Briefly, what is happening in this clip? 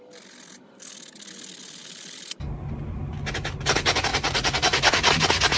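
Sandpaper pad scrubbing rust and leftover baking soda paste off a steel carving gouge in quick back-and-forth strokes.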